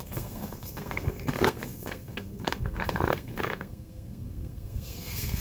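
Soft rustling and crinkling of a disposable paper-and-plastic absorbent underpad being slid and smoothed under a manikin's hips, in a run of short scratchy rustles that pause about three and a half seconds in and pick up again near the end.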